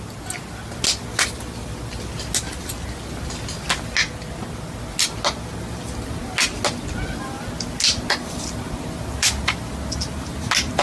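Sharp clicks in pairs a fraction of a second apart, repeating about every second and a half, seven pairs in all, over a quiet background.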